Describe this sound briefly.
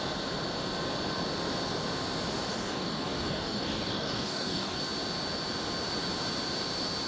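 A twin-engine jet airliner's turbofans run at low, taxiing power: a steady rush with a thin high whine held on one pitch.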